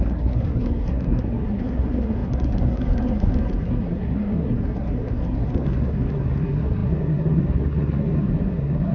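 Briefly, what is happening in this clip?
Car engine and tyre noise heard from inside the cabin while driving: a steady low rumble with a faint engine hum.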